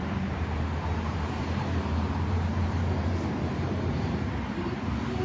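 Steady low rumble of background road traffic, swelling a little in the middle.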